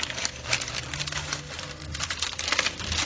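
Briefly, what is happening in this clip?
Clear plastic zip-lock bag crinkling and rustling as it is handled, in short irregular crackles.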